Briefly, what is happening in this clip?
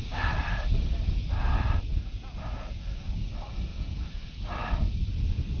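Wind rumbling on a bike-mounted microphone.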